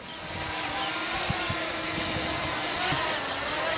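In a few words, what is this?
drone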